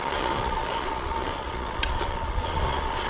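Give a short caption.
Riding noise of a time-trial bicycle at about 22 mph: wind rushing over the camera microphone and tyre hum on the road, with a steady high whine throughout.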